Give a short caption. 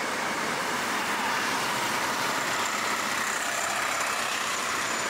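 Steady outdoor street ambience: a continuous hum of distant road traffic, with no single vehicle standing out.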